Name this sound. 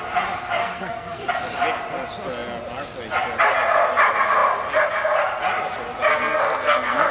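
dog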